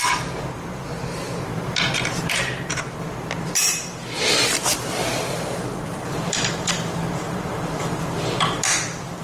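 Allen key clinking against a bolt head as the bolt is tightened by hand: scattered light metallic clicks over a faint steady hum.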